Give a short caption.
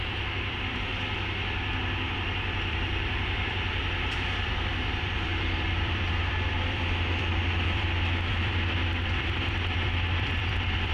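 Class 59 diesel-electric freight locomotive with its EMD two-stroke V16 engine working a heavy stone train, a steady low drone growing louder as it approaches.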